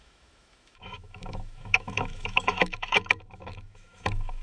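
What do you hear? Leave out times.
Handling noise from a rifle-mounted camera: the rifle and gear rustle and knock as the carrier moves over grass and gets down low.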